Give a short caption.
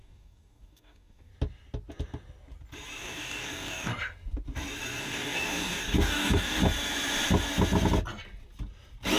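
Cordless drill driving a screw through a wooden board into a wall stud: a short burst early on.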